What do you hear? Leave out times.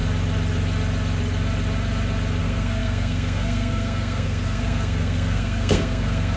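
Cold start of a freshly rebuilt 1974 Porsche 911's air-cooled flat-six.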